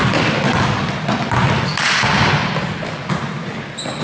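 Basketball dribbled on an indoor gym floor, a run of sharp bounces, with players' footsteps. A louder noisy burst comes about two seconds in, and a brief high sneaker squeak near the end.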